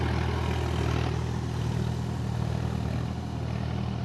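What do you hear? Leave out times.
Sonalika tractor's diesel engine running steadily under load, driving a Shaktiman rotavator through flooded paddy mud.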